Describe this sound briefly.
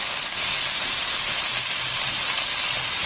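Chicken livers and gizzards sizzling steadily in hot oil in a wok, just after going into the pan, with the odd faint pop.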